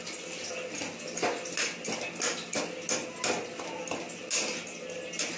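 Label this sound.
spatula and pan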